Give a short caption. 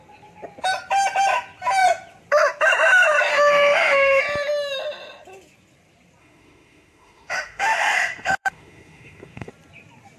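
Thai game roosters crowing several times in turn.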